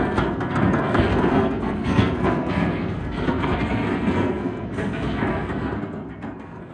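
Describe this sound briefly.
Crawler undercarriage of an SRs 1800 bucket-wheel excavator travelling: a heavy, steady rumble with many small clanks and creaks from the track plates.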